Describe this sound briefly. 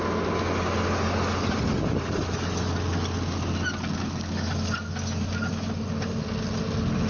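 Tractor engine running steadily while it pulls a row-crop corn planter.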